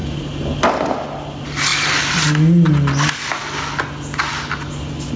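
A clear plastic cake container being handled: sharp plastic clicks and a rustling scrape as the lid and tray are moved, with a short wordless vocal sound about two and a half seconds in.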